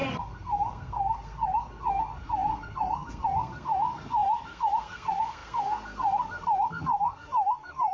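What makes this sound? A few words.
siren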